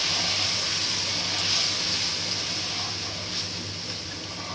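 Sugar syrup (chashni) poured into hot ghee-roasted semolina in a kadhai, sizzling and steaming with a steady hiss that slowly dies down. A single clink near the end.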